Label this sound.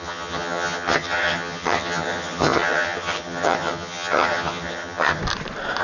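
footsteps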